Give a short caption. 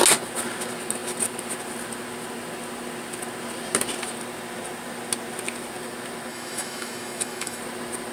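Sharp clicks and knocks of small objects handled on a hard countertop.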